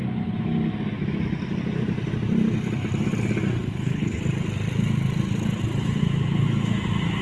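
Diesel-electric locomotive hauling a train of fuel tank wagons as it approaches: a steady low engine rumble.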